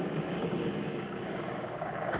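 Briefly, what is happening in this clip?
Countertop food processor motor running steadily as its blade purees strawberries.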